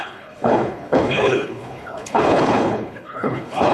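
A pro-wrestling bout in the ring: about four sharp slaps and thuds of strikes and bodies hitting, ringing in a large hall, with shouting voices between them.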